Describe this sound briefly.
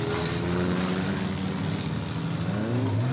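Several demolition derby car engines running together.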